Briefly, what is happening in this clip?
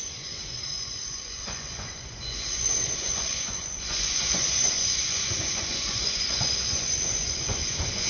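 London Northwestern Railway Class 350 electric multiple unit running alongside the platform, its wheels squealing in several high, shifting tones with sharp clicks and a low rumble underneath, growing louder as it draws close.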